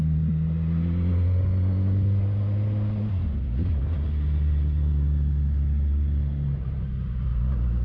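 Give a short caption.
Motorcycle engine running under load up a steep winding road.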